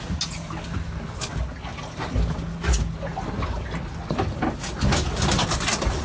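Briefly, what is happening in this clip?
Water splashing and sloshing against a motorboat's hull as it runs through choppy sea.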